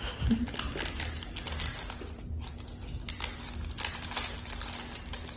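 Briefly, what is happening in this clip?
Welsh Terrier puppies playing with their toys: soft crinkling and rustling of a crinkle toy, with scattered light clicks and taps.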